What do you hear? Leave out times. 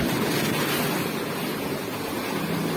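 Sea waves surging and washing against shoreline rocks, heard close to the water.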